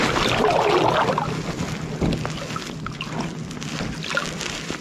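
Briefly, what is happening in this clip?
Small-water lapping and sloshing against a float tube as it moves across a reservoir, an irregular run of little splashes and trickles.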